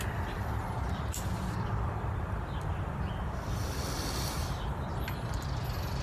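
A man drawing on a tobacco pipe and blowing out smoke, a soft breathy hiss a little past the middle, over a steady low outdoor rumble. There is a single sharp click early and a short high chirp near the end.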